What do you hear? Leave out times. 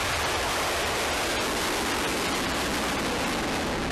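Airbus A330 twin-engine jet airliner taking off at take-off thrust: a loud, continuous jet roar with a hiss on top.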